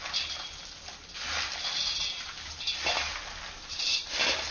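Crisp fried potato-shred chivda with peanuts, curry leaves and fried sago being stirred and tossed together: a rustling, scraping noise that swells and fades several times.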